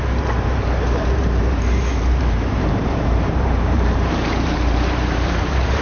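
A boat at sea: a steady low rumble with wind on the microphone and the wash of water.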